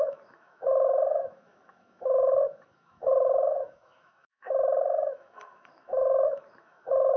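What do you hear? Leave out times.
Spotted dove cooing.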